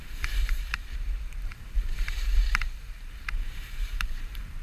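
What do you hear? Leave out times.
Skis sliding on packed snow, a steady scraping hiss with scattered sharp clicks.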